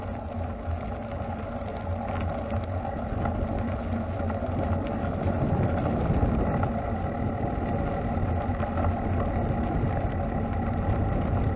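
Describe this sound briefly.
Ride noise from a bicycle on a park path.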